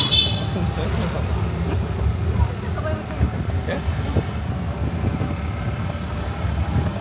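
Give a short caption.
Steady low rumble of a motorised tricycle riding along a road, heard from inside the cab, with a faint steady hum and a few short knocks from the cab as it goes.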